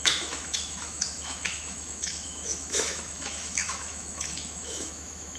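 Close-miked mouth sounds of a person chewing a mouthful of noodles and vegetables: irregular wet clicks and smacks, about one or two a second, over a steady high hiss.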